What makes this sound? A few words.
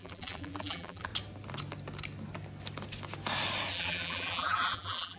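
bone scraper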